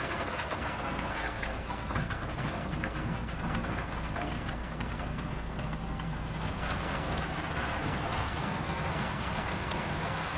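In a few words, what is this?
diesel engine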